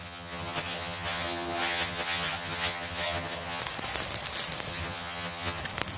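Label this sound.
frying food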